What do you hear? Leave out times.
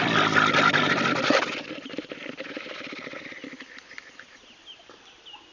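A camel growling.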